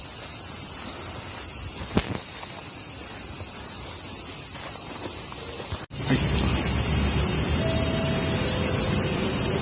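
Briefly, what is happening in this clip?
Cicadas in trees droning in a steady, high, even chorus.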